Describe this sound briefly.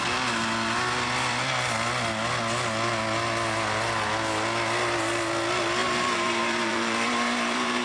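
Tractor engine running hard under load.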